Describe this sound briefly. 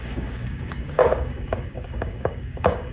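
Hairdressing scissors and a comb working a section of hair on a flat practice board: a string of about eight sharp clicks and snips at uneven intervals.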